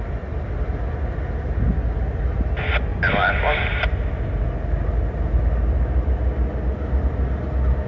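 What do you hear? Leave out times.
Steady low rumble of diesel locomotives in a rail yard.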